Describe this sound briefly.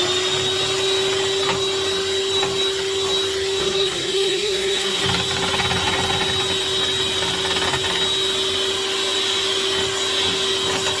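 Electric kitchen mixer motor running at a steady speed.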